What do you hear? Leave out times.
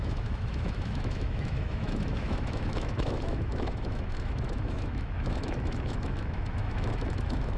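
Wind rushing over the camera microphone while riding a bicycle at speed: a steady, loud low rumble that does not let up.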